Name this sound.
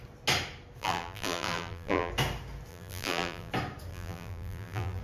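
knife on chopping block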